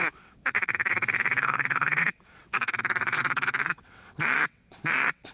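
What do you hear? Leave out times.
Mallard-style duck calling to incoming ducks.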